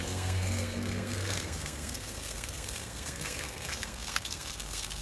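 Ground-level pop-jet fountain: water jets spraying up from floor grates and splashing back onto the wet paving, a steady hiss with scattered splashes. A low hum fades away about one and a half seconds in.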